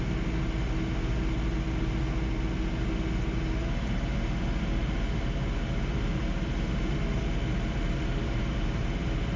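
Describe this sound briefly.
John Deere 3046R compact tractor's diesel engine running steadily while snowblowing.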